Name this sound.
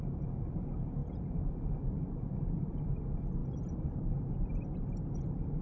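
cooktop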